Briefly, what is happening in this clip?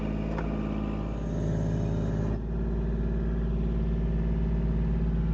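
Kubota compact tractor's diesel engine running steadily while its backhoe works, breaking and lifting pond ice, with a few faint knocks of ice.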